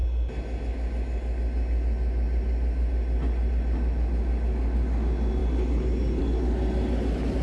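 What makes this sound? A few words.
locomotive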